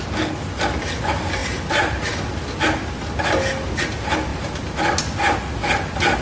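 HP 7015B X-Y recorder's servo motors driving the pen carriage back and forth on its cable-and-pulley drive: a series of short, faint strokes, about two a second.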